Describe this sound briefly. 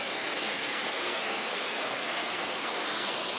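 Waterfall rushing over rock ledges.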